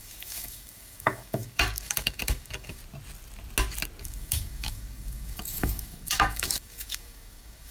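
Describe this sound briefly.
Small hand tools and metal parts worked on a rusty sheet-metal Märklin model locomotive frame: scattered sharp clicks and taps.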